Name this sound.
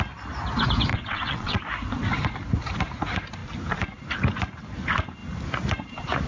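basketball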